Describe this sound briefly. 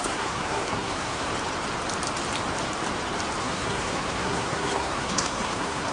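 Steady rain-like hiss with faint scattered crackles, even and unchanging throughout.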